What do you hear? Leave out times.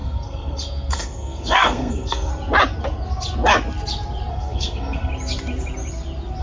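A puppy barking and yelping in about eleven short separate calls, several of them falling in pitch.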